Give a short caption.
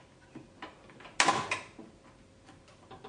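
Irregular clicks and knocks, with a few louder ones, as the control module of a Sharp front-loading washing machine is worked free of its fasteners one by one.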